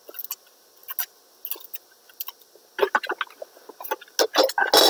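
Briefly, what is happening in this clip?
Clear plastic cling wrap crinkling and crackling in short, scattered bursts with long quiet gaps between, as a fresh piece is pulled from its box and laid over a sheet of paper.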